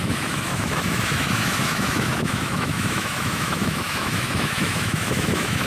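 Wind buffeting the microphone in a gusty low rumble over small waves washing up on a sandy beach, with one brief knock about two and a half seconds in.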